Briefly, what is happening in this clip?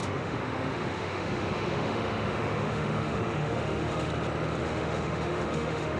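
Motor scooter's engine running steadily while being ridden, with wind and road noise over the microphone.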